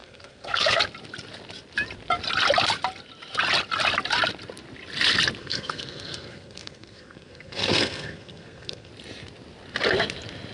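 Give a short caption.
Water poured from a plastic jerry can into a steel pot and sloshed around by hand to rinse it, in separate splashes and trickles with short pauses between.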